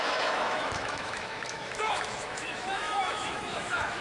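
Basketball arena crowd noise during a free throw: a low murmur with scattered voices and a dull knock about a second in.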